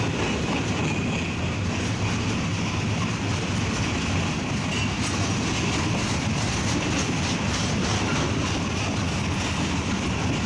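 Freight train cars (covered hoppers, tank cars and open hoppers) rolling steadily past at close range: a continuous rolling noise of steel wheels on rail, with repeated clicks as the wheels cross rail joints.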